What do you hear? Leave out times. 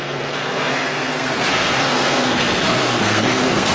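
Rally cars at full throttle on a loose gravel stage, the engines revving high with the pitch climbing and dropping at each gear change. There are four separate passes joined by cuts, each growing louder as the car approaches.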